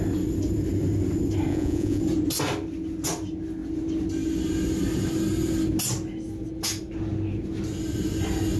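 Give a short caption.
Steady rumble and hum inside a passenger train.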